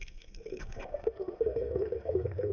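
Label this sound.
underwater bubbling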